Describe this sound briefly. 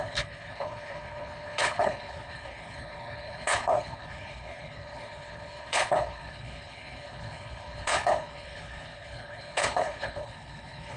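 HeySilkySkin IPL hair removal handset firing its light pulses against the skin.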